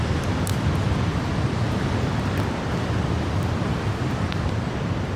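Wood campfire crackling, with sharp pops about half a second in and again late on, over the steady wash of ocean surf.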